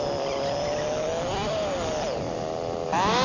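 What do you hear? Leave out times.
Small 125 cc single-cylinder motorcycle engine running under way, its pitch dipping and rising several times as the throttle is eased and opened.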